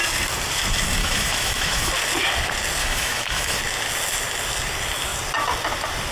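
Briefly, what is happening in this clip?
Food sizzling as it fries in a pan, likely the lamb for kavurma, with a few sharp clicks and taps through the sizzle.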